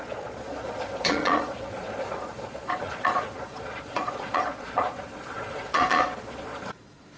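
A wooden spoon stirs and scrapes diced cured pork in a nonstick frying pan, knocking against the pan several times, loudest about five and a half seconds in. Under it is a steady sizzle of the frying fat, which cuts off suddenly near the end.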